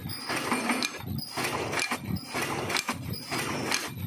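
Automatic mask welding machine running: a repeating cycle of mechanical clicks and clatter from its pneumatic actuators and feed mechanism as masks are fed, welded and stacked.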